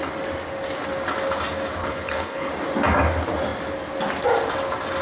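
Helicoil thread tap being turned by hand in a tap wrench, cutting a new, larger thread into a drilled sump drain-plug hole: scattered scraping and creaking clicks, with a louder knock about three seconds in.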